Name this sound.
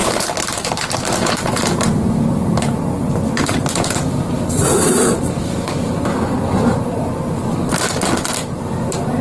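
kitchen handling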